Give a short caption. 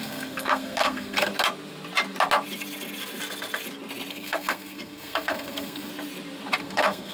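A cloth rag wiping oil onto a wooden fence on a metal saw table. Scattered sharp clicks and knocks come at irregular moments throughout, as the rag, fence and a metal oil tin are handled.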